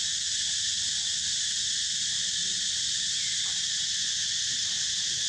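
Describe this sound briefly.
Loud, steady chorus of insects, a dense unbroken drone that does not change.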